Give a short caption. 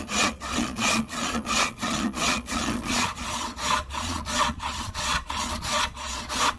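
Handsaw cutting a series of relief kerfs across a Siamese rosewood handle blank, in steady back-and-forth strokes.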